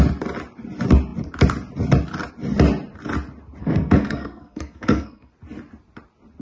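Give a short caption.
GAN Megaminx, a twelve-sided plastic twisty puzzle, being turned with one hand while it rests on a wooden tabletop: a fast, irregular run of plastic clicks and clacks as the faces snap round.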